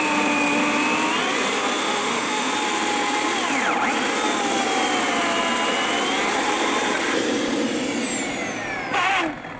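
Bosch AKE 40 S electric chainsaw cutting through a dry black locust log, its motor whine sagging and recovering in pitch as the chain loads up in the very hard wood. About seven seconds in, the motor winds down with a falling whine, and a brief loud burst of noise comes shortly before the end.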